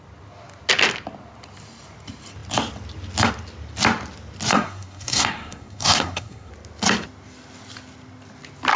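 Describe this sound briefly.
Kitchen knife chopping vegetables on a wooden cutting board.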